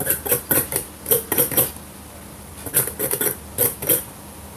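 Metal tweezers clicking and tapping against the freshly installed coils on a Dejavu Mark #1 RDA's build deck while the coils are adjusted and shaped. The clicks are faint, rapid and come in two clusters, with a pause of about a second between them.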